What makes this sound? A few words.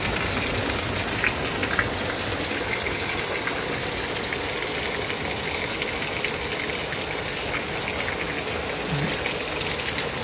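rain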